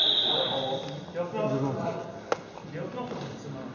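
A steady high-pitched signal tone, the kind that stops a wrestling bout, sounds on and cuts off about a second in. Voices echo in the sports hall after it, with one sharp knock about midway.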